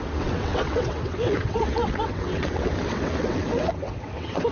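Small waves lapping and washing against stone steps at the water's edge: a steady watery wash.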